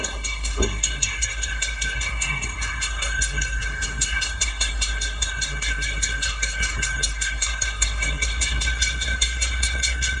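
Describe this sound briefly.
Approaching CSX diesel locomotive sounding its horn in blasts.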